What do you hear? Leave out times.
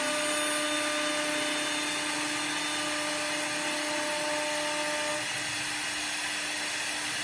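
Wisdom WS-L1516S two-spindle CNC wood lathe cutting two spinning wooden balusters at once.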